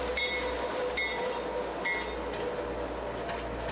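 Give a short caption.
GE 44-tonner diesel locomotive approaching and passing with its passenger coach.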